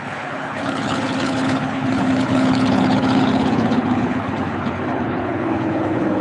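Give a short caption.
Jet engine noise of Airbus A319 airliners at the runway.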